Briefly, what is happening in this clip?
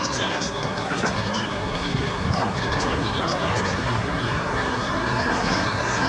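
DÜWAG Kurbelwagen tram running in over the rails and slowing to a stop.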